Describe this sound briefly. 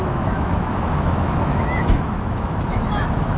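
Car-meet crowd ambience: a low steady rumble with distant voices.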